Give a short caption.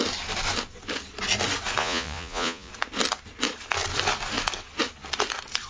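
Matcha shaved ice being bitten and chewed close to a clip-on microphone: a continuous run of crisp, crackling crunches, mouthful after mouthful.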